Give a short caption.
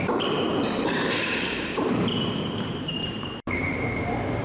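Tennis shoes squeaking in short high-pitched squeals on a hard indoor court.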